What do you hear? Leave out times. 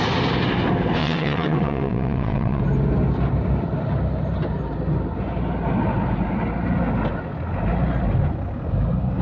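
Heavy diesel earthmoving machinery engine running with a steady hum.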